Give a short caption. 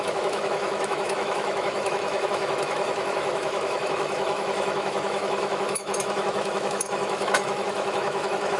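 South Bend lathe running steadily, its chuck spinning while a long drill bit is fed into the workpiece from the tailstock: a continuous mechanical hum with a few faint ticks.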